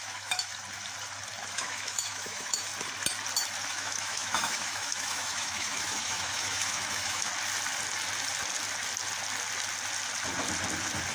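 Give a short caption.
Parboiled pasta deep-frying in hot oil in a pan: a dense, steady sizzle.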